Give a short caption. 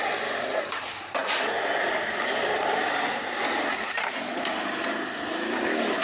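Skateboard wheels rolling steadily over smooth concrete, with scattered sharp clacks of the board and a couple of louder hits.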